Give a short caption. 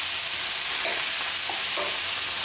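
Vegetables and pineapple chunks sizzling in hot oil in a wok, with a wooden spatula stirring and tossing them in short, irregular strokes.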